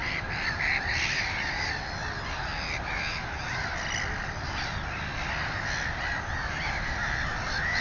Utena, Lithuania, gulls colony
The local dam was lowered for repair works. New island appeared from the waters and is occupied by water birds. New soundscape in the known place.